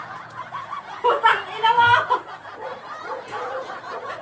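Snickering, chuckling laughter mixed with a little low talk, loudest between about one and a half and two and a half seconds in.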